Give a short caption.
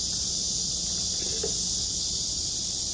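Steady high-pitched hiss over a faint low hum.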